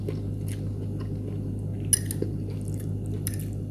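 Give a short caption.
Close-up eating sounds: crisp crunches of raw green bell pepper being bitten and chewed, scattered through the whole stretch.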